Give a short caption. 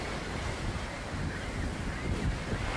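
Ocean surf breaking and washing ashore in a steady rush, with wind buffeting the microphone. Short, high bird calls break in now and then.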